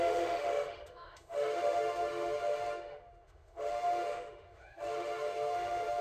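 Steam locomotive chime whistle sounding four blasts, each a steady chord of several notes with a breathy hiss; the last blast is the longest. Heard from inside a passenger coach behind the engine.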